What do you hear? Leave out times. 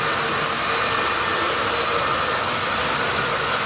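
HO-scale model train running close by.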